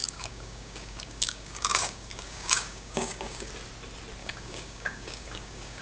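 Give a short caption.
A person chewing and eating, close to the microphone: irregular soft crunches and wet mouth smacks, a few of them louder, over a faint steady low hum.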